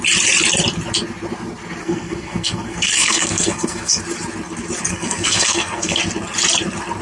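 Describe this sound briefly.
Electric makeup brush cleaner spinning a brush in soapy water in its glass bowl.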